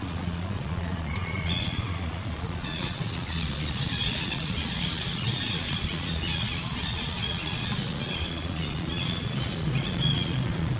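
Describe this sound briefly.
Outdoor ambience.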